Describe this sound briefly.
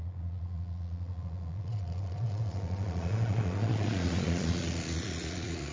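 Diesel locomotive hauling a train of wagons approaching and passing close by: a low, pulsing engine note grows louder.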